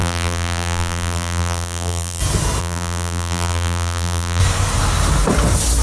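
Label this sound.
rumble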